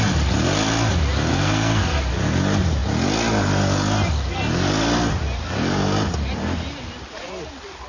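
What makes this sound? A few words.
ATV engine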